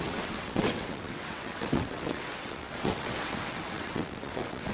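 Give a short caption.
Many fireworks and firecrackers going off at once: a continuous crackle with frequent louder bangs throughout.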